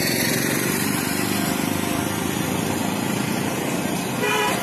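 A motor vehicle passing on the road, its engine and road noise loudest at the start and slowly fading. A short horn beep comes about four and a half seconds in.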